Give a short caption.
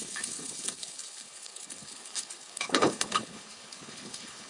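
Butter sizzling in a hot cast-iron skillet, with a plastic slotted spatula scraping and pushing the melting pat across the pan.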